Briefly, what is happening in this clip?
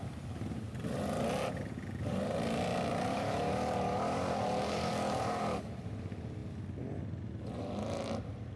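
Lifted square-body Chevy Blazer's engine revving hard in repeated surges over a steady low rumble as its tires churn through mud and water.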